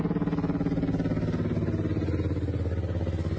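Helicopters flying low overhead: a loud, dense rotor throb beating fast and evenly, about fifteen beats a second, over a low engine drone. The low drone swells a little past halfway, and the sound starts and cuts off abruptly.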